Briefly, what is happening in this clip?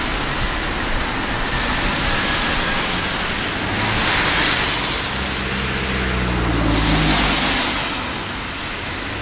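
Street traffic on a wet road: a steady rush of noise.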